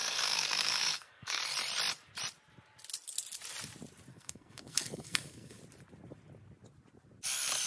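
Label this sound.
power saw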